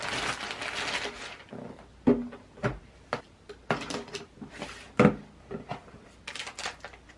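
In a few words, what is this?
parcel unboxing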